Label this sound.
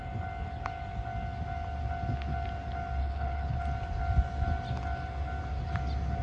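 alarm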